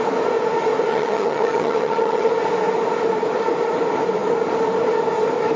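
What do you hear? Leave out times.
Red Keikyu electric train passing close by, its rumble building.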